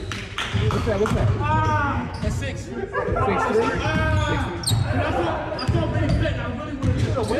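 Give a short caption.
A basketball bouncing and being dribbled on a hardwood gym floor during play, with irregular thuds, amid players' voices in a large, echoing gym.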